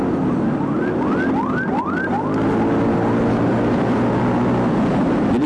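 Yamaha NMAX 155 scooter's single-cylinder engine running under way with wind and road noise, its pitch rising in the second half as it speeds up. A series of about five rising, siren-like whoops sounds between about a half and three seconds in.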